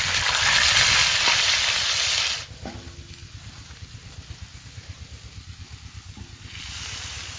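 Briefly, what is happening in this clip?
Minced mutton dropped into hot oil on a tawa.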